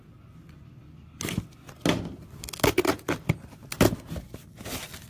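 Wrapping and sealing tape being torn and crinkled off a cardboard trading-card box, with the box handled in the hands: a dense run of sharp crackles and rustles starting about a second in.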